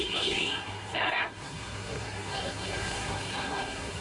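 A child's short, high-pitched squeal about a second in, over a steady low hum of traffic. A brief steady high tone sounds at the very start.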